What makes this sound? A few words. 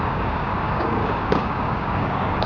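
baseball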